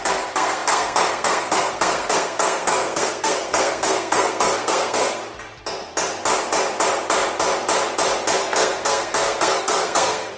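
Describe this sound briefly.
Hammer striking the steel flange of a classic Mini body panel, dressing the metal.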